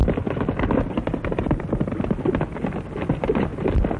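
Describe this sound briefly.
Horses galloping hard: a fast, dense run of hoofbeats on a dirt trail, heard on a 1930s film soundtrack.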